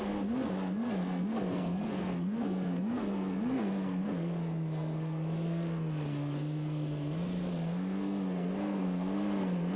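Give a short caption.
Yamaha GP1800R SVHO jet ski's supercharged four-cylinder engine running under way, with rushing water from the hull and pump.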